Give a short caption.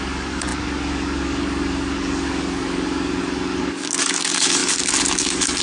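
Foil wrappers on small toy surprise packets crinkling as they are unwrapped by hand.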